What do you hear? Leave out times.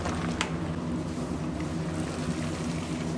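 Water sloshing, splashing and pouring as napa cabbage leaves are washed by hand in a basin of water, blanched greens are lifted out of hot water with a wire strainer, and freshwater snails are poured from a bag into water, with several short louder splashes. A steady low hum runs underneath.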